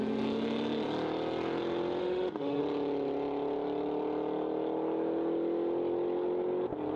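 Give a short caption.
BMW M4 CSL's twin-turbo inline-six with a loud custom exhaust, accelerating hard: the engine note climbs, drops at each gear change and climbs again, over and over, with a couple of sharp cracks along the way. In the later part the note holds steadier and climbs slowly, stepping at a shift.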